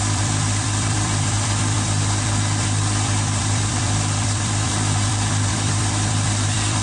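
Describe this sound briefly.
Small bench belt sander running steadily, with a drill spinning a fishing-float body against the belt and a steady sanding hiss.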